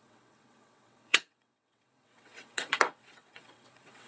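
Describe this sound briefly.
Sharp clicks of a small disc magnet being handled on a magnetic levitation base board with metal screws and copper coils.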